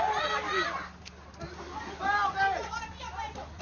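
Excited high-pitched shouting and yelling from a group of young people, in bursts near the start and again about two to three seconds in, over a faint steady hum.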